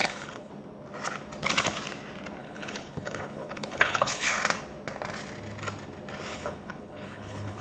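Paperback book being handled and its pages turned: a run of short, faint paper rustles with light scratches and taps.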